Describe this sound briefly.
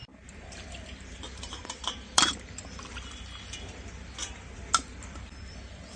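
Cut potato pieces being swished by hand in a stainless steel bowl of water and set onto a steel plate, with a few sharp clinks of steel on steel.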